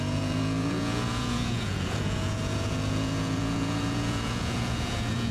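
Ducati Scrambler's air-cooled twin-cylinder engine pulling hard under acceleration, its pitch climbing steadily and then dropping as it shifts up a gear, about two seconds in and again near the end.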